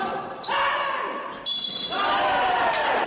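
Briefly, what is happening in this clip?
Basketball bouncing on a gym floor, mixed with players' shouts echoing in a large hall.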